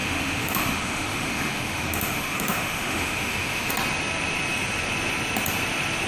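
Computer mouse button clicks, about five of them spaced a second or so apart, most heard as a quick double tick of press and release, over a steady faint hiss.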